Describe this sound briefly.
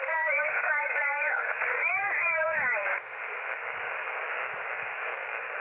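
Single-sideband voice transmissions received on an HF amateur transceiver tuned to 7.085 MHz lower sideband in the 40-metre band. The speech is narrowed to a thin radio band and rides over a steady hiss of static.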